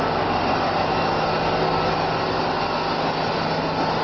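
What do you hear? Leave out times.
Loud, steady drone of a container ship's machinery.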